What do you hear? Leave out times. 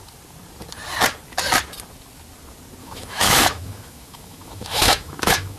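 Handling sounds on a stainless steel workbench: scattered clicks and knocks as a DeWalt cordless impact wrench and loose parts are moved about.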